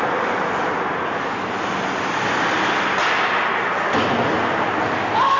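Ice hockey rink sound during play: steady noise of skates on the ice and the reverberant arena, with a couple of sharp stick or puck knocks in the middle and a held shout near the end.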